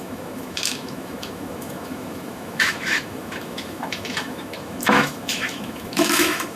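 Small clicks and taps of action-figure parts and accessories being handled, with one sharp, loud click just after five seconds and a brief rustle a second later.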